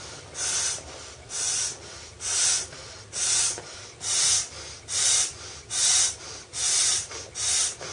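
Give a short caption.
Mouth-inflating a vinyl swim ring.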